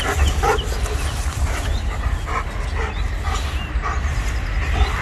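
A Kuvasz dog panting in short, irregular puffs, over a steady low rumble.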